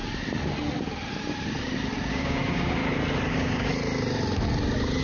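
Motorcycle engine running at low speed, growing slightly louder as it comes closer, with a dull thump near the end.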